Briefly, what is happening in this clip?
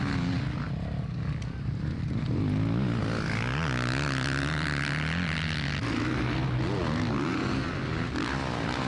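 Several motocross bikes' engines revving hard, their pitch repeatedly rising and falling as they accelerate and shift, with more than one bike heard at once.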